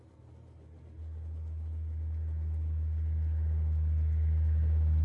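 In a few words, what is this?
drone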